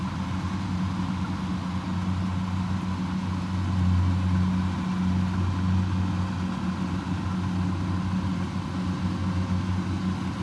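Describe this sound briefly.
Diesel engines of two Kubota rice combine harvesters, a DC105X and a DC70, running steadily under load while they harvest. The hum is even and low.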